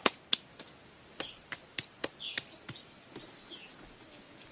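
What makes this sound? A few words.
tapping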